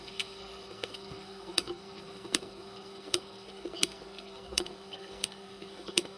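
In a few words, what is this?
knife chopping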